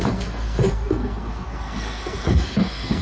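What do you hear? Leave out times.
Scattered knocks and dull thuds of footsteps going down a sailboat's wooden companionway steps into the cabin, about half a dozen irregular impacts.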